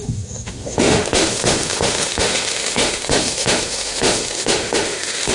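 Firecrackers going off: one loud bang about half a second in, then a run of sharp cracks, about three a second.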